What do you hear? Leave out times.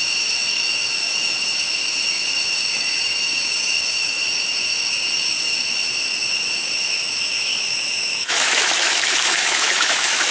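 Steady high-pitched drone of jungle cicadas, several shrill tones at once, dropping abruptly in level a few times.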